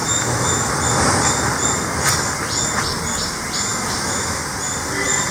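Cricket-like insects chirping in a steady pulse, about two to three pulses a second, with a few short high chirps about two and a half seconds in, over a low steady background noise.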